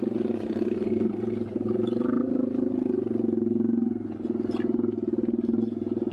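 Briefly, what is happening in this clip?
Honda EX5 four-stroke single-cylinder motorcycle engine running at low revs on a dirt track.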